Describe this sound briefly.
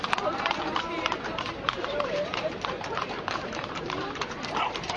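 Horses' hooves clip-clopping on a brick street as horses and horse-drawn carriages pass, over steady chatter from a crowd of onlookers.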